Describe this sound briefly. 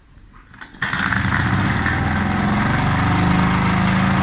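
Handling clicks and taps.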